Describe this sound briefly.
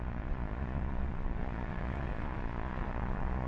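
Lexus LC 500's 5.0-litre naturally aspirated V8 running steadily while driving.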